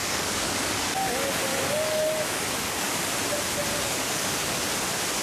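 Steady rush of a waterfall running in heavy monsoon flow, a constant noise of falling and churning water with no let-up.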